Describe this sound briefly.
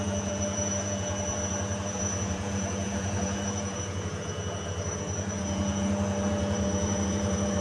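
Beko front-loading washing machine running: a steady motor hum with a thin high whine.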